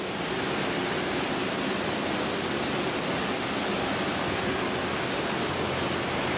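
Steady, even hiss of background noise with a faint low hum beneath it; no other sound.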